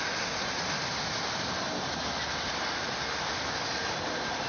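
Freight train of autorack cars rolling past at close range: a steady, loud rolling noise of steel wheels on the rails.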